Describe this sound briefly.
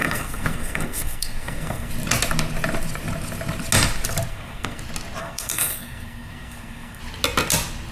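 Plastic cutting plates and thin metal dies clicking and clattering as they are handled and cranked through a manual die-cutting and embossing machine.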